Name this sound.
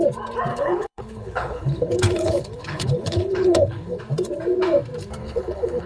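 pigeon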